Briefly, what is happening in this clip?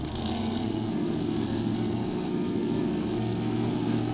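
A classic wooden speedboat's inboard engine running steadily at low revs.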